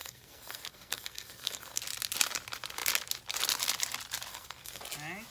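Plastic packaging crinkling and rustling as it is handled, in a dense, irregular crackle that stops about four and a half seconds in.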